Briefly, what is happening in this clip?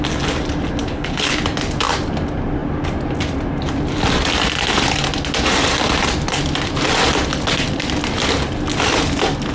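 Crinkly foil wrapping of a large Kinder chocolate Easter egg crackling and rustling as it is torn off by hand.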